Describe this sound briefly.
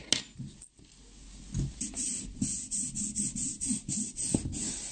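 Kitchen knife sawing through rolled paper tubes on a wooden cutting board, in several bursts of quick back-and-forth scratchy strokes, with sharp knocks of the blade or tube on the board between them.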